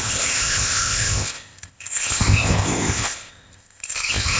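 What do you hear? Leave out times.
Scans SC5200 20-volt brushless SDS rotary hammer running in hammer-only mode, its flat chisel bit chipping leftover flash off the edge of a concrete slab.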